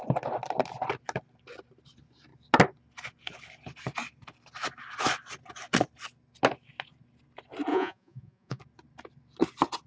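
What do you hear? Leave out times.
Hands opening a 2014-15 Upper Deck The Cup box: irregular scraping, crackling and tearing of the packaging, with sharp clicks, in bursts with short pauses.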